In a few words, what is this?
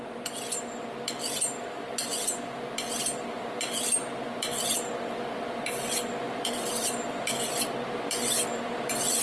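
honing steel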